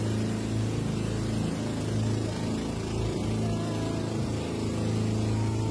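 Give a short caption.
Outrigger motorboat's engine running steadily at cruising speed, a constant low hum, with wind and water rushing past the hull.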